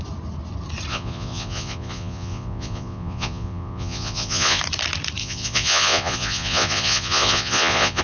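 Yu-Gi-Oh! foil booster pack being handled and then torn open by hand. Faint rustling gives way about halfway through to a run of loud tearing and crinkling that lasts about four seconds.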